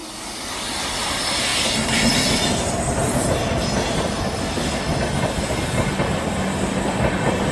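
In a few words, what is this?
train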